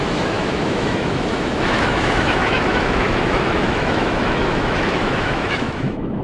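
Surf washing and churning in a steady rush of seawater. About six seconds in the sound turns dull and muffled, as heard from underwater.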